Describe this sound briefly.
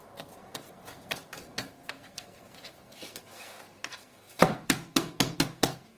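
Hands folding a sheet of laminated croissant dough on a floured worktop.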